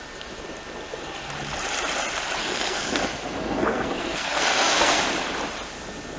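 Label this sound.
sea waves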